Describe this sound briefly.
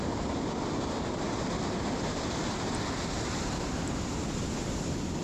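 Ocean surf breaking steadily on the beach, with wind rumbling on the microphone.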